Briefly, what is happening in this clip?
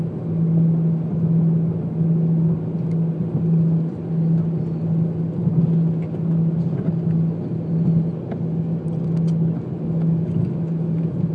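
Steady cabin drone inside an Airbus A340 taxiing, its four engines running at taxi power. A constant low hum with a slight regular waver sits over an even rumble.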